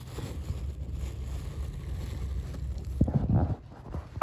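Phone microphone handling noise: a low rumble and rubbing as the phone moves against clothing and a bag, with wind on the microphone. A few short knocks come about three seconds in and again near the end.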